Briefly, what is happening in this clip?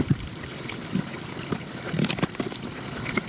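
Scattered scuffs and knocks of bare feet and hands scrambling over rock and loose stones.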